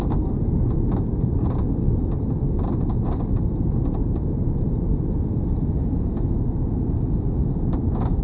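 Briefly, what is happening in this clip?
Steady cabin roar of a jet airliner descending on approach, engine and airflow noise heavy in the low end.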